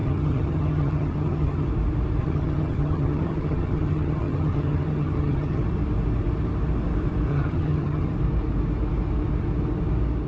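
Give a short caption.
Cabin noise inside an Airbus A220-300 in flight: the steady roar of its Pratt & Whitney PW1500G geared turbofan engines and the airflow.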